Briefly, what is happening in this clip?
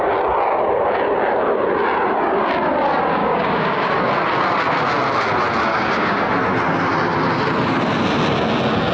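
Fighter jet engines running loud and steady, with a slowly sweeping, phasing tone as the aircraft move past.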